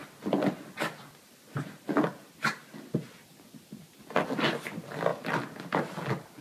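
A small dog rolling and squirming on its back on a carpet: a string of short, irregular scuffing and rubbing sounds as its body and paws scrub against the pile.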